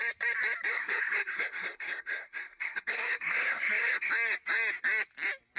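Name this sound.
duck call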